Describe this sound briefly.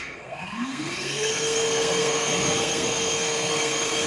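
Einhell TE-VC 18/10 Li cordless wet and dry vacuum switched on.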